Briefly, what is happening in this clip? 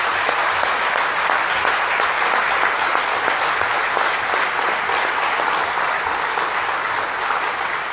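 Audience applauding: dense, steady clapping.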